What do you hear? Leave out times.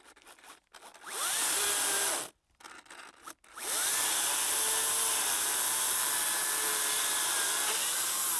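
Older Makita 18V×2 (36V) cordless chainsaw cutting through a tree trunk, its motor whine wavering in pitch under load. The chain stops dead several times and the saw is restarted in short runs: the wood closes in and pinches the bar when cutting from above.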